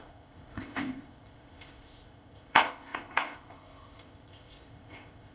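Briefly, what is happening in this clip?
Ceramic plates and mugs clinking and knocking as they are set down on a table.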